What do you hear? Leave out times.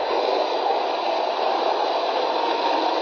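T-72 tank's V12 diesel engine and tracks running steadily as it ploughs through deep snow, heard as an even, unbroken noise with little bass.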